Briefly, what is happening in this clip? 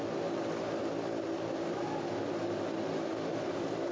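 Motorcycles riding round inside a steel mesh globe of death, their engines running loud and steady.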